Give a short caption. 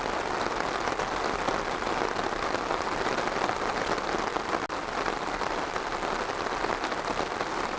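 Steady rain falling on trees, an even, unbroken hiss of drops.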